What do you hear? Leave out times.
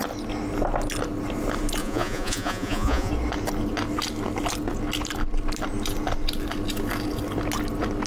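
Close-miked biting and chewing of crispy fried chicken legs, with many sharp crunches in quick succession as the meat is pulled from the bones. A faint steady hum runs beneath.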